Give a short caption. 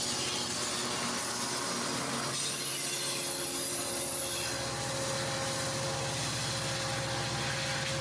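Amtrak California bilevel passenger train rolling past, a steady rumble of steel wheels on rail with the steady drone of its diesel locomotive.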